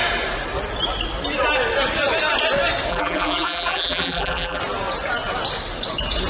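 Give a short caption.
A basketball being dribbled on a hardwood court in a large gymnasium, with players and bench voices shouting over it.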